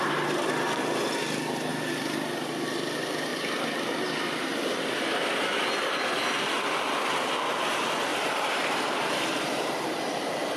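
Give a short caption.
Steady outdoor rushing noise, like distant traffic or wind through trees, swelling and easing a few times.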